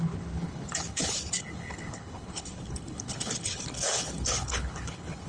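Rabbits feeding on grass and clover, with irregular soft rustling and crunching of the stems as they chew and tug at them. Two sharp clicks come about half a second in and near the end, and there is a louder rustle in the middle.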